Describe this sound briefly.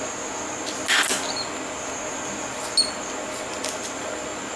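A few short, sharp clicks and taps over a steady hiss.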